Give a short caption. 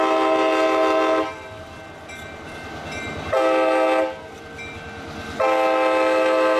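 Multi-tone air horn of an EMD FL9 diesel locomotive, sounded as it passes in five blasts.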